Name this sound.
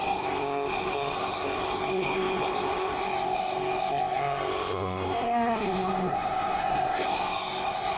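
commentator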